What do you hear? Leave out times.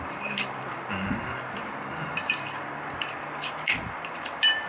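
Chopsticks and a wooden spoon clicking and tapping against a ceramic plate as noodles are mixed, with soft, wet squishing of the noodles. Light irregular clicks throughout.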